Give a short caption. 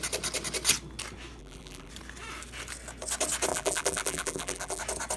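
A small piece of sandpaper scrubbed rapidly back and forth along the steel slide of a Taurus 709 Slim pistol, stripping its black finish down to bare metal.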